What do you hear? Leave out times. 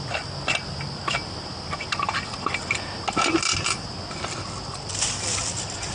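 Irregular metal clicks and clinks as the latch clasp on a heavy cast-iron canister is worked loose and the lid is lifted off. A steady high insect buzz runs underneath.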